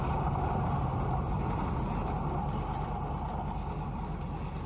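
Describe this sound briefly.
A Pure Stock dirt track race car's engine running steadily at low revs as the car rolls slowly, heard from inside the cockpit.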